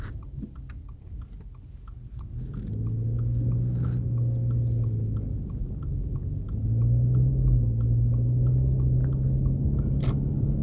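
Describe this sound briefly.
Subaru Impreza driving on a snow-covered road, heard from inside the car: tyres rumbling and crunching over packed snow.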